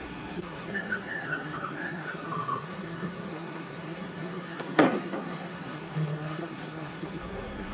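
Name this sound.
whistling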